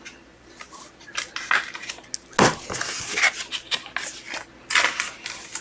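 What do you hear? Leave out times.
Trading card packs and cards being handled.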